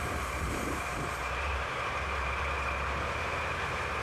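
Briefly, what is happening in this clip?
A freight train running past, with a heavy low rumble over steady wheel-on-rail noise.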